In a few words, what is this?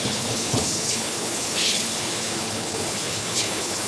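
hiss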